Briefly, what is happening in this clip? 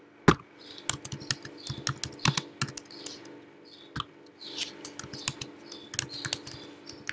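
Typing on a computer keyboard.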